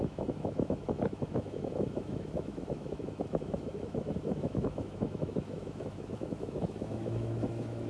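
Wind buffeting the microphone over the hum of a motorboat moving across the water. About seven seconds in, the buffeting eases and a steady low hum with several tones takes over.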